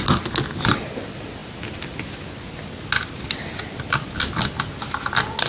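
Plastic Lego bricks clicking as they are handled and pressed onto a brick build. Scattered small sharp clicks come in a cluster at the start, pause for about a second and a half, then pick up again and run on more often toward the end.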